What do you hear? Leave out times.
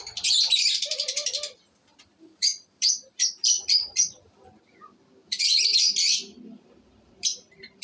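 Lovebirds chattering.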